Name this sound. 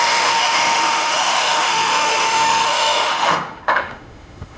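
circular saw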